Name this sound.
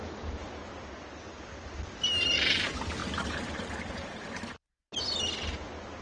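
seagull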